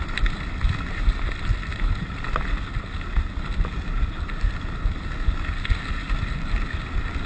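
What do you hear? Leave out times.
Wind rushing over the camera microphone and tyres rolling over a gravel road under a rigid 29er mountain bike.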